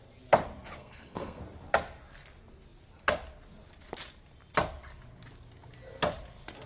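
Axe chopping into a coconut palm trunk: five hard blows, about one every one and a half seconds, with lighter knocks between them.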